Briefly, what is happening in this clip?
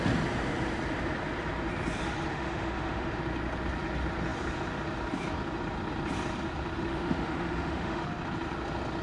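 Diesel fire engine idling steadily.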